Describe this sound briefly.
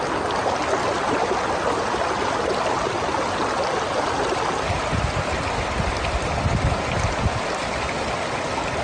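Small mountain stream running over rocks.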